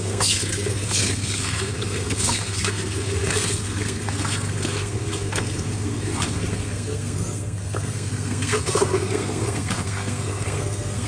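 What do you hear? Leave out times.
Tap water running steadily into a ceramic sink basin filling with soapy water.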